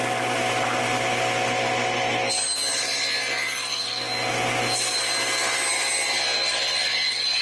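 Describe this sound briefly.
Table saw running and cutting plywood, a steady motor hum under the noise of the blade in the wood.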